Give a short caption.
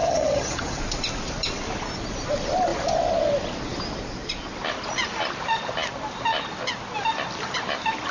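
Many waterbirds calling together in a dense chorus of short calls and chirps.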